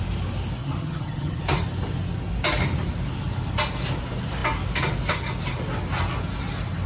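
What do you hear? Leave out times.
Kitchen utensils and cookware clicking and tapping irregularly over a low steady hum.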